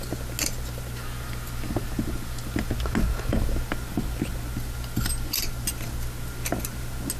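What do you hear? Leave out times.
Scattered light metallic clicks and taps as the steering valve's input shaft and spool are twisted by hand and worked down into the valve housing to engage the cross pin.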